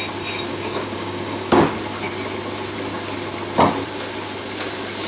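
Steady low hum of pots cooking on a stove, broken twice by sharp knocks of kitchenware being handled, the first and louder about a second in and the second two seconds later.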